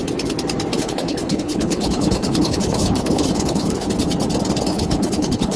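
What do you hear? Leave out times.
Diesel locomotive engine idling steadily close by.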